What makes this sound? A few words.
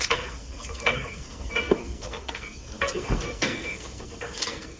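ratchet wrench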